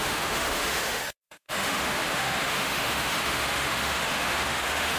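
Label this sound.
traffic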